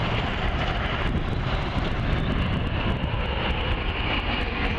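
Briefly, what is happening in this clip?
Steady jet noise from a Boeing 737's turbofan engines as the airliner descends on final approach and flares to land.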